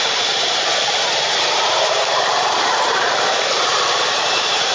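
Steady outdoor background hiss, mostly high-pitched, with a thin steady high tone running through it and no distinct events.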